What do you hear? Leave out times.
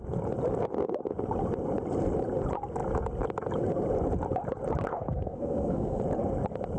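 River current rushing past a camera held underwater, heard as a steady, muffled churning with a few brief dips.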